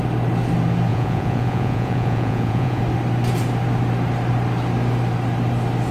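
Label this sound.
machine hum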